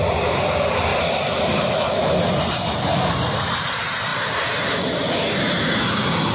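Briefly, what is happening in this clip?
Military aircraft making a fast, low pass.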